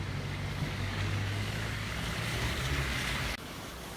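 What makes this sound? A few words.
tractor engine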